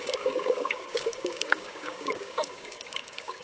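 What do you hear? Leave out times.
Muffled underwater sound of moving water and bubbles, picked up by a camera under the surface while snorkeling. A continuous low, wavering rush runs throughout, with scattered sharp clicks.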